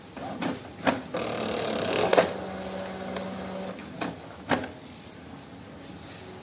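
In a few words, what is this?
printer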